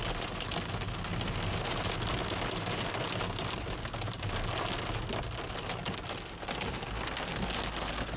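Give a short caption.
Heavy rain mixed with hailstones pelting a car's windscreen and roof, heard from inside the car.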